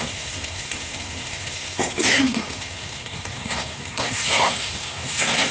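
Fried rice being stir-fried in a metal kadai: a steady sizzle under irregular scraping strokes of a flat spatula through the rice and against the pan, about one a second. The loudest scrape comes about one and a half seconds in, and a sharp tap of the spatula on the pan about three and a half seconds in.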